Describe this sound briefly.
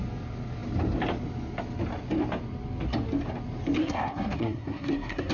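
Shinrai backhoe loader's diesel engine running steadily.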